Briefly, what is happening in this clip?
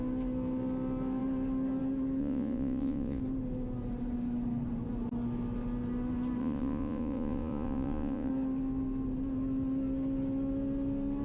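Rally car engine heard from inside the cockpit, running hard along the stage.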